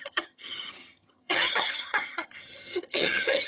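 A person's voice in short, breathy bursts that come in several clusters, with no words spoken.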